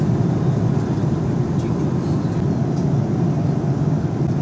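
Steady airliner cabin noise in flight: an even, low rumble of the engines and airflow.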